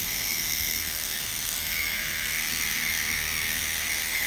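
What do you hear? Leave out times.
Pen-style rotary tattoo machine running steadily with its needle lining skin: a constant motor whir over a hiss.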